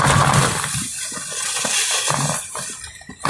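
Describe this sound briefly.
Small remote-controlled snow plow pushing snow across pavement: the steel blade scraping and shoving snow while the chained wheels crunch and clink, coming and going in uneven stretches with two brief breaks.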